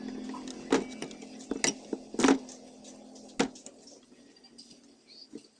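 A low hum dies away, then four sharp clicks about a second apart as hands handle the high-voltage wiring around a CRT television's flyback transformer; the first click is the loudest.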